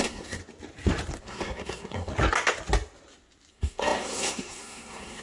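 A cardboard product box being handled and turned over on a countertop: several sharp knocks and cardboard rustles, with a brief quiet pause a little past halfway.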